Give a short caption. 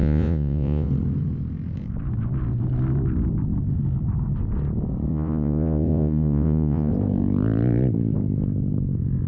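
Youth racing ATV engines revving hard as several quads climb a dirt trail and pass one after another. Their pitch rises and falls repeatedly with the throttle.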